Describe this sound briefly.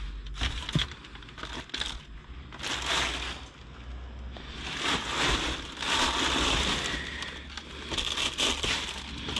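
Food packaging rustling and crinkling in irregular bursts as hands rummage through a bin of discarded groceries, over a low steady hum.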